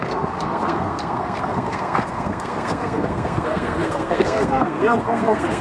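Steady roar of a low-flying Antonov An-124 Ruslan's four Progress D-18T turbofan engines, under people talking, with scattered light knocks.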